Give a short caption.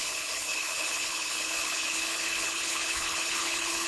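LEJIEYIN high-speed electric grain grinder running loudly while grinding wheat into flour, a steady motor whine over the noise of grain in the steel chamber, its pitch creeping up slightly.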